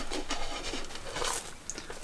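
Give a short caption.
Crisp toasted sandwich crunching as it is picked up and bitten into.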